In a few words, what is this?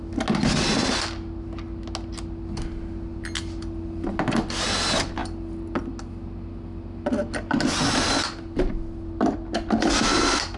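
cordless drill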